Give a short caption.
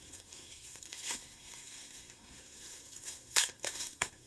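Plastic packaging crinkling as resin model kit parts are unwrapped and handled, with a few sharper crackles.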